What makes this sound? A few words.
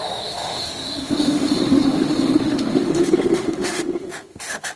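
leaves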